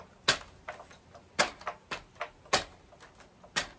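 Wrapped fists striking a wooden makiwara post in steady bone-conditioning punches: four hard knocks about a second apart, with lighter knocks in between.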